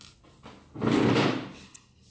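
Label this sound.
Lego bricks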